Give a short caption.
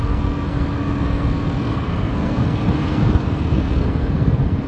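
Motor scooter engine running while riding along a road, its note shifting in pitch a few times with speed, under heavy rushing noise from wind and the road.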